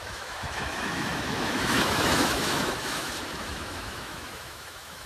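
Small waves breaking and washing up onto a sandy beach, the wash swelling to its loudest about two seconds in and then slowly fading.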